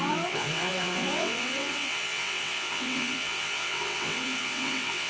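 Manual toothbrush scrubbing back and forth over teeth, a steady scratchy brushing. A voice hums gliding, wandering notes over it through a foamy mouth, then short held notes.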